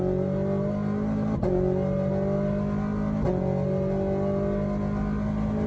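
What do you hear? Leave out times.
Whipple-supercharged 6.2-litre V8 of a 2019 Camaro SS, heard from inside the cabin.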